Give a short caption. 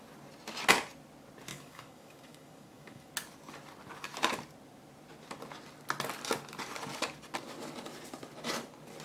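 Paperboard of a paper-craft vending machine being handled and its front panel opened and closed: rustling and scraping of card with scattered sharp taps and clicks.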